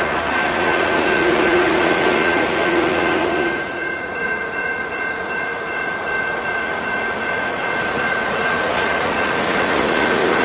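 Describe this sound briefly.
Railway tie-gang track-maintenance machines rolling past on the rails, their engines and wheels running, with a grade-crossing warning bell ringing steadily the whole time.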